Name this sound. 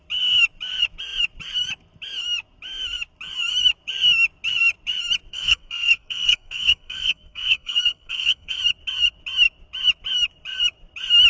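falcon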